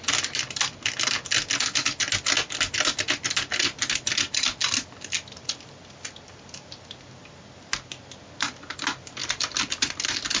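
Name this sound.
screwdriver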